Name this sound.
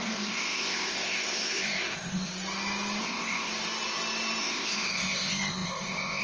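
juicer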